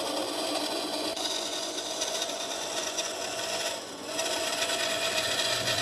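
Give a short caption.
Bandsaw ripping a pine board along its length, a steady noisy cut.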